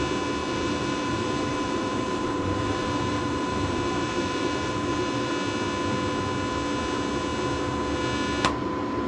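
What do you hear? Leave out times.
TIG welding arc running steadily with an even electrical buzz while a tack weld is laid.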